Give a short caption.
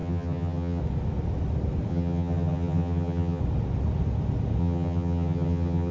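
Semi truck's diesel engine and tyre noise heard from inside the cab while cruising at freeway speed: a steady low drone.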